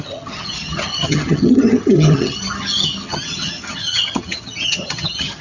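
Domestic pigeon cooing: a low, warbling coo about one and a half seconds in, drawn out into a steady low hum until about four seconds. Faint high chirps and light taps come and go throughout.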